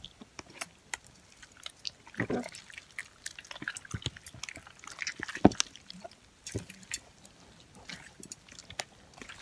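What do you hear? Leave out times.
A large blob of mixed slime squished and kneaded by hand, with irregular sticky clicking and popping.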